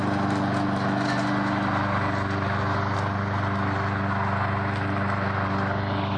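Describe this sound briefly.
Self-driving Evatech lawn mower running steadily as it travels across the grass, a loud, even mechanical hum.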